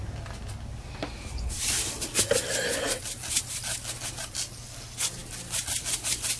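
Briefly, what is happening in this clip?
Coarse sea salt pouring from a box into a plastic tub.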